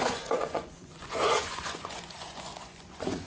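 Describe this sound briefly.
Paper and cardboard packaging being handled: irregular rustling and crinkling as white wrapping paper is unfolded from a cardboard box, with scattered sharp taps.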